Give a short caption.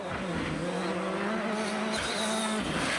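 Rally car engines driven flat out on a closed stage, running at high revs with the pitch jumping at gear changes.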